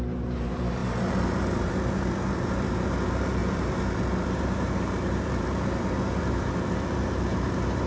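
Microwave oven giving one short high beep as it is started, then running with a steady hum.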